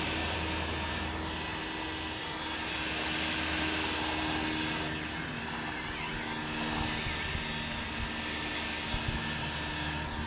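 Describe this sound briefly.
Handheld heat gun blowing steadily.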